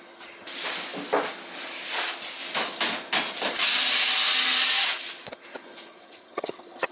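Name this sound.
cordless screwdriver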